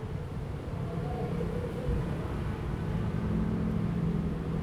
Yuli Township, Hualien County - under the railway tracks
Traffic Sound, Train traveling through the sound, under the railway tracks
Zoom H2n MS+XY
Yuli Township, Hualien County, Taiwan, 9 October 2014